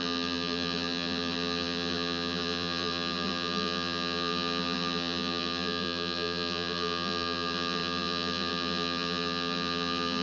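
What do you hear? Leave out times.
Kawasaki ZX-10R inline-four engine heard onboard at track speed.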